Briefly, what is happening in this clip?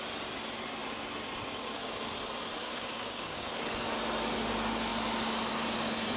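Loud, steady, hissing machine-shop din around an aluminium-profile CNC drilling and milling machine.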